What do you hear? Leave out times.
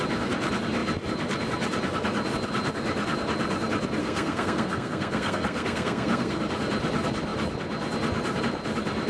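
A steam-powered vehicle running steadily, heard from its cab: a continuous rapid mechanical clatter with a thin, steady high-pitched tone over it.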